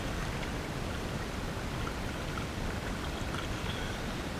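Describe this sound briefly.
Small wind-driven waves lapping and splashing against a rocky lake shore, over a steady low rumble of wind on the microphone.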